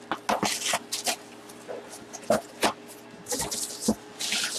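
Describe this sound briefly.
Plastic packaging and a cardboard box being handled: three stretches of loud rustling and crinkling, with scattered light taps and knocks in between.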